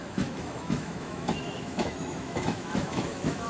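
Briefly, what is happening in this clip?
Electric suburban local train (EMU) running past close by, its wheels clattering over the rail joints in a steady run of knocks.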